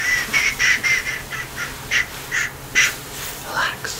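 Close-miked ASMR shushing: a long breathy "shhh" that breaks up about half a second in into a string of about ten short "sh" sounds, spaced further apart as they go.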